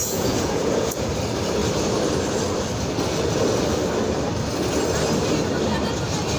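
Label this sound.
freight train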